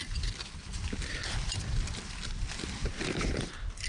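Handling of a small folding gas canister stove: a few light clicks as its metal pot-support arms are moved, over a low wind rumble on the microphone.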